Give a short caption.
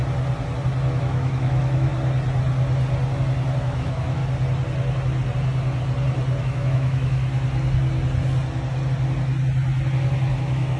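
Steady low mechanical hum of a running machine, a constant drone with a few fixed higher tones above it.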